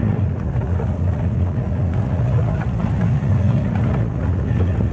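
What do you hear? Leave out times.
Early-1980s Yamaha golf cart's two-stroke engine running while the cart drives along.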